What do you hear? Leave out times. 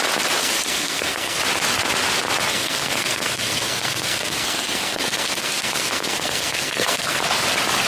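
Steady rain falling on a pond's surface, an even hiss dotted with many separate drop ticks.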